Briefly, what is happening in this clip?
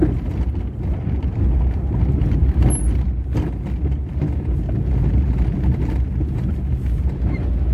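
Car driving on a rough, potholed dirt road, heard from inside the cabin: a steady low rumble of tyres and engine, with a few knocks and rattles from the bumps.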